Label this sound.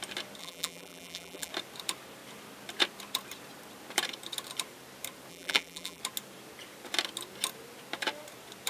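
hand tools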